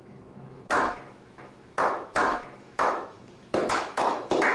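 A small group slow-clapping. Single sharp hand claps start about a second apart and come faster and closer together towards the end, each with a short echoing tail.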